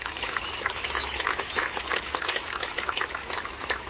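Audience applauding: many hands clapping irregularly and steadily all the way through.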